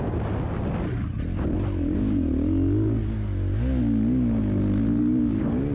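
Dirt bike engine being ridden, its note rising and falling continually as the throttle is worked.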